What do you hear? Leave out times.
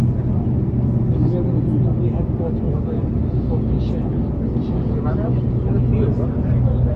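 Steady low hum of a tour boat's engine, heard from inside the enclosed passenger cabin while the boat is under way, with a faint wash of water and small clicks and knocks.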